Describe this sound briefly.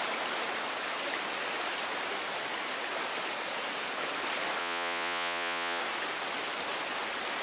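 Creek flowing steadily: an even, unbroken rush of running water.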